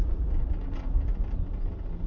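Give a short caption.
Doppelmayr detachable six-seater chairlift riding the haul rope with a steady low rumble.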